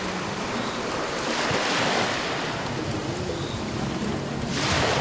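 Ocean surf, waves breaking and washing in, swelling three times about every two and a half seconds.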